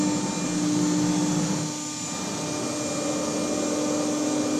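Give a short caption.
A 5-axis CNC router starting up and running.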